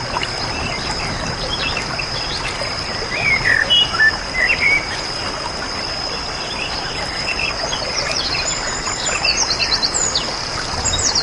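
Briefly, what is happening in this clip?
Birdsong.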